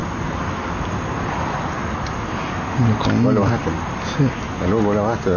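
Crickets calling in a steady, unbroken high trill.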